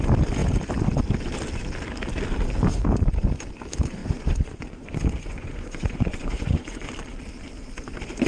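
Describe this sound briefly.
Mountain bike riding fast down a rough dirt trail: tyres rumbling over dirt and stones, with the bike rattling and knocking over bumps. Wind buffets the camera microphone.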